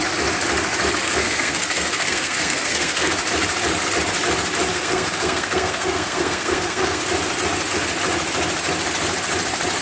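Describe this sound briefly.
Double aerosol-can-bottom production line running at speed, 400 bottoms a minute on each of its two lines: a continuous mechanical hum with a fast, even beat from the press and conveyors.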